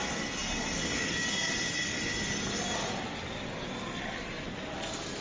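Steady rumbling din of a busy airport kerbside pickup area, traffic and crowd noise together, with a faint steady high whine running through it.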